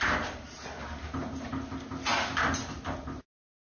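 Glass shower-enclosure panel slid along its metal track: a short rolling swish about a third of half a second in and two more about two seconds later. The sound then cuts off abruptly.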